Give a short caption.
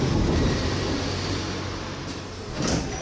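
Ezh3 metro car at a station.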